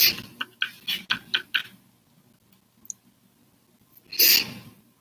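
A woman sneezing twice, once near the start and again about four seconds later, with a quick run of short breaths in between.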